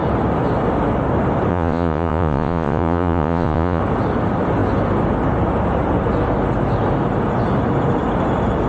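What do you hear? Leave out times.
Steady city street ambience with a constant rumble of traffic.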